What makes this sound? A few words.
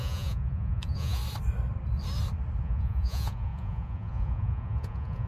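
cordless drill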